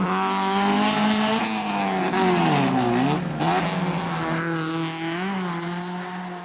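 Rallycross race cars running at full throttle, several engine notes overlapping. Their revs drop about halfway through, as when lifting off or braking for a corner, then climb again. Near the end it fades out quickly.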